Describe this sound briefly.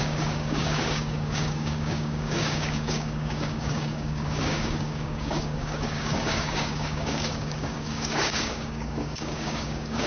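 Wind buffeting the microphone in irregular gusts, over a steady low hum.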